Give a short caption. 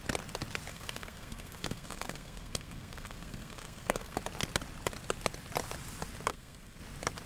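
Heavy rain falling on a tent, a steady patter with many irregular sharp taps of large drops dripping from trees onto the fabric.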